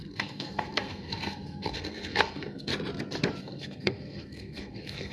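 Small scissors cutting paper: a run of short, irregular snips and clicks with paper rustle.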